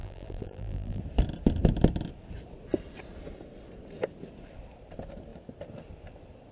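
Honda FourTrax ATV engine running low and steady, with several sharp clicks and knocks over it.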